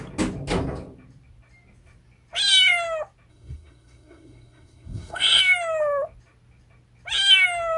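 Long-haired calico kitten meowing three times, about every two and a half seconds, each a high call that falls in pitch. A brief rustle with a few clicks comes in the first second.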